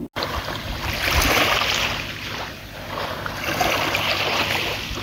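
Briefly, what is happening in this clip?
Small waves of a calm sea lapping softly on a sandy shore, swelling and easing in gentle washes.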